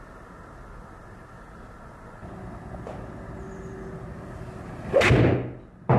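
A PXG 0311T iron strikes a golf ball off a hitting mat about five seconds in: one loud, sharp impact that fades over about half a second. The shot was struck off the toe.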